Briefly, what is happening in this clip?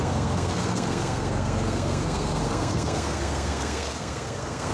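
Tour boat's engine running steadily, with water rushing alongside the hull.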